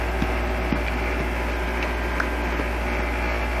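Steady low hum with a faint even hiss, broken by a few faint small clicks.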